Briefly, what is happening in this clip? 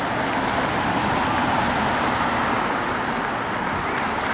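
Street traffic.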